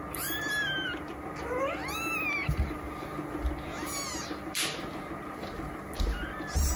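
Three-week-old Persian kittens mewing: several short, high-pitched cries a couple of seconds apart, each rising and falling. There is a sharp click about four and a half seconds in and some soft low bumps near the end.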